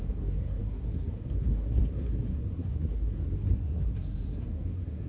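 Steady low rumble of a moving car's engine and tyre noise on the road.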